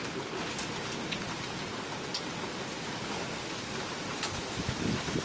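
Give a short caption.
Steady rain hissing.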